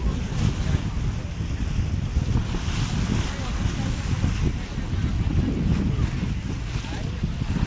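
Wind buffeting the microphone in a steady low rumble, over choppy lake waves slapping and splashing against a stone shore edge.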